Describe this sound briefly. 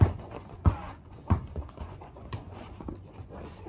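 Basketball bouncing on a backyard sport court.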